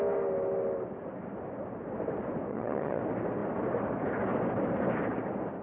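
Steam locomotive whistle sounding a held chord of several tones that cuts off about half a second in. It is followed by the steady rushing noise of the 4-6-2 locomotive running, which fades out near the end.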